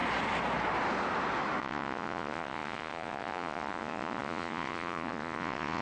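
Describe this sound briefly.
Steady city street traffic.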